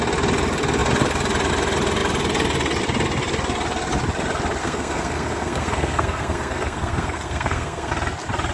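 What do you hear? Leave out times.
Swaraj 855 tractor's three-cylinder diesel engine running steadily as the tractor works through wet paddy-field mud with a rotavator.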